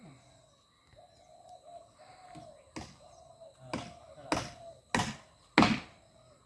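Footsteps on bare ground at a slow walking pace, five thumps in the second half growing louder. Before them a bird, likely a dove, coos faintly.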